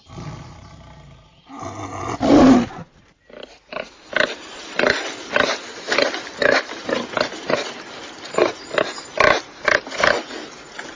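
A tiger growls, then gives one loud roar about two seconds in. After that a warthog grunts in a rapid series of short calls, two to three a second.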